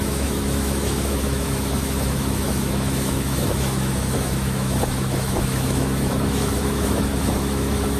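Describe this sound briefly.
Outboard motor of a coach's launch running steadily alongside a rowing eight: an even, low engine drone.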